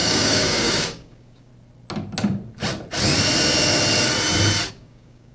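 Cordless drill with a 5/16-inch hex socket spinning out the screws that hold the unit in its wall sleeve. There are two runs, about a second and then a second and a half long, with a few short clicks between them.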